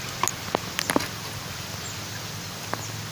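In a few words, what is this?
clicks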